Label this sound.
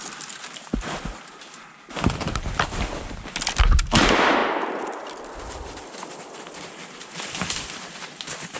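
shotgun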